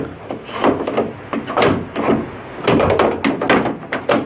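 1974 Chevy Nova taillight being handled and fitted into the car's sheet-metal tail panel: a string of irregular knocks, clunks and scrapes, with rustling of the light's plastic wrapping. The knocks stop near the end.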